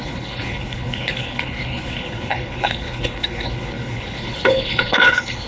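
Rusty cast-iron and metal parts of a disassembled boiler water level sensor clinking and knocking as they are handled and set down: a few light clicks, then two louder metallic knocks near the end, the second ringing briefly.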